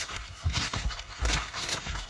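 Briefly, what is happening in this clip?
Sheets of fibre paper being handled and torn by hand: irregular rustles and crackles with a few soft bumps on the desk.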